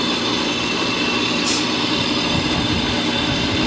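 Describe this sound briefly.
Window-type air conditioner running with its new run capacitor fitted: compressor and fan humming steadily, now that the compressor starts properly.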